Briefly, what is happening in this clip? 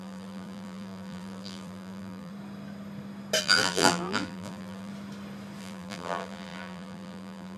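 Metal cookware clattering on a gas hob.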